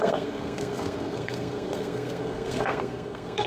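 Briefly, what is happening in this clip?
Stir-fry of rice cakes and bok choy sizzling in a pan, with a wooden spoon stirring and knocking against it now and then.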